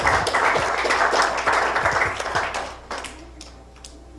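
Congregation applauding, a dense patter of many hands clapping that dies away about three seconds in, with a few last scattered claps.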